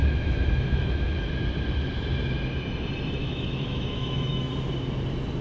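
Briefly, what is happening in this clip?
São Paulo Metro Line 5-Lilac train pulling into an underground station platform and slowing. A heavy low rumble eases off.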